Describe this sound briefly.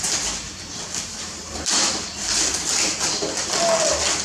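Cellophane wrapping on a gift basket crinkling and crackling in irregular handfuls as it is pulled open and unwrapped.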